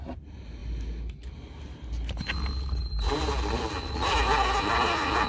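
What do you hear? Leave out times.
Cordless impact driver driving screws through a steel angle bracket into plywood.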